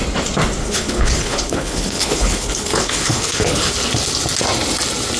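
Pumpkin brioche French toast frying in butter in a cast iron skillet: faint, irregular crackling with scattered small pops.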